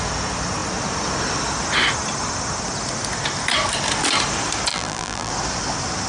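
Steady outdoor background noise with a faint high, even hum, broken by a few short, sharp clicks between about two and five seconds in.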